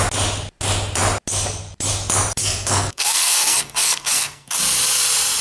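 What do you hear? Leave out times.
Hand-tool work on small metal plates: a run of short scrapes, taps and clicks.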